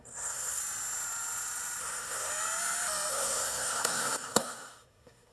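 Cordless drill/driver driving a long wood screw through a deadbolt strike plate into the door jamb, its motor whining steadily for about four and a half seconds, the pitch shifting a little partway through, then stopping.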